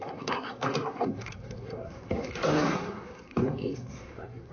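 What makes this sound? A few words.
gunshot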